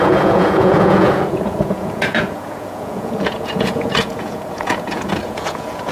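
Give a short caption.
Paper and kindling being handled and packed into a rocket stove's feed tube.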